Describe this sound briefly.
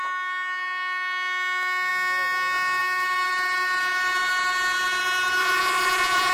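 Passenger coaches roll past with a steady rumble that slowly fades.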